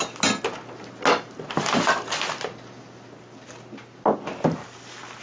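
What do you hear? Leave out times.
Hand tools and metal objects being rummaged through and moved about while searching for a chisel.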